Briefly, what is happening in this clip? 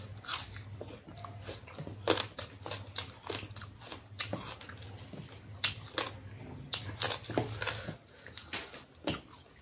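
A man chewing and biting with his mouth close to the microphone as he eats chicken noodles and a fried chicken lollipop by hand: a constant run of short, irregular eating clicks.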